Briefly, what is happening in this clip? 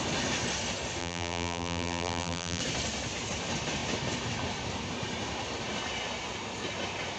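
Express train passing at speed.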